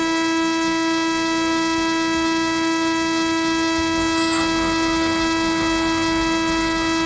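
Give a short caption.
A loud, perfectly steady whine held at one pitch, with many overtones.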